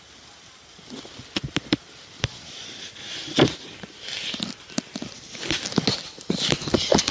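Handling noise from a phone being moved about: scattered knocks and rubbing on the body near the microphone, with one loud knock about three and a half seconds in and quicker knocks near the end.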